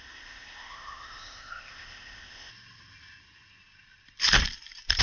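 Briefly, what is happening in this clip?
Motorcycle engine running steadily in traffic.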